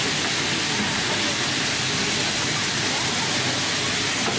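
Pot stickers sizzling and bubbling steadily in a wide, shallow pan of hot oil: an even, unbroken frying hiss.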